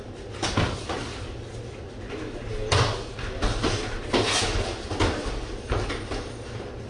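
Gloved punches and kicks landing during kickboxing sparring: irregular sharp slaps and thuds, the loudest a little after one second and just past two and a half seconds in.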